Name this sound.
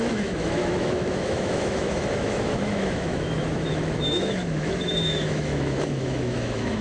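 race car engine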